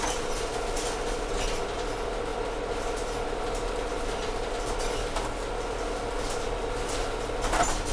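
Interior of a moving Mercedes-Benz Citaro G articulated bus: a steady drivetrain drone with rattles and clicks from the cabin fittings, the loudest knock about seven and a half seconds in.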